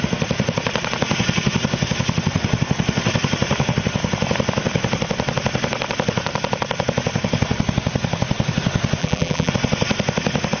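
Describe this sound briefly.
Boeing CH-47 Chinook hovering low overhead, its tandem rotors beating steadily with a rapid pulse over a constant high whine.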